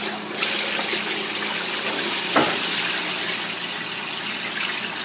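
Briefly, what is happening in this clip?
Water spraying from a sink tap onto a cuttlefish and a cutting board in a stainless steel sink, a steady hiss, over a low steady hum.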